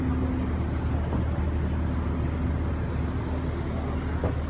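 Cog railway railcar's engine running steadily with a low hum and a fainter held tone, with a small click about four and a half seconds in.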